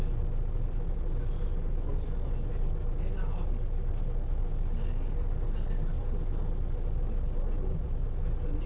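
Scania L94UB bus's rear-mounted diesel engine running steadily, heard from the back of the cabin: a constant low drone with a thin high whine over it.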